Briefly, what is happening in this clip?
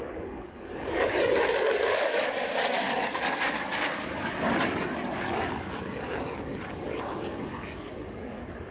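An F-16 fighter's Pratt & Whitney F100 turbofan in afterburner during a display.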